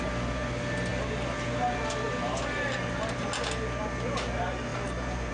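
Indistinct background voices over a steady low mechanical hum, with a few light clicks scattered through.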